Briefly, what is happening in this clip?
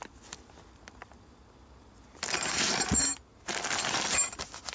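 New steel exhaust support brackets in plastic bags being handled: the packaging crinkles in irregular bursts and the metal parts clink against each other.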